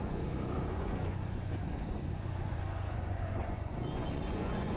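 Motorcycle engine running steadily while riding, heard from the pillion seat with a low road and wind rumble.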